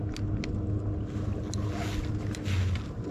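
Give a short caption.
Electric trolling motor (MotorGuide Xi3) humming steadily.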